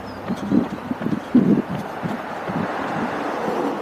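A runner's footsteps thudding in a rough rhythm while wind buffets an action camera's microphone, the wind noise building in the second half.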